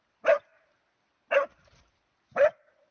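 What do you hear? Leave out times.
West Siberian Laika puppy barking at a wild boar through a fence: short, sharp single yaps with pauses between them, some coming in quick runs of two or three. There are about fifteen barks in all.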